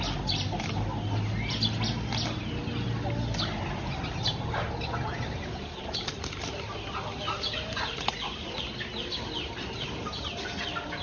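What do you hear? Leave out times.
Chickens clucking and small birds chirping.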